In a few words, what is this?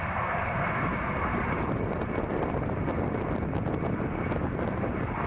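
gas flare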